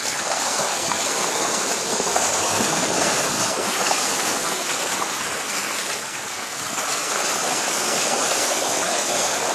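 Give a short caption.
Bow wave of a 42-foot sailboat under way, water rushing and splashing along the hull, with wind on the phone's microphone.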